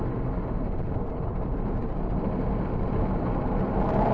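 Steady road and engine noise of a car travelling at highway speed, heard from inside the cabin, with a brief swell about four seconds in as an oncoming tanker truck passes.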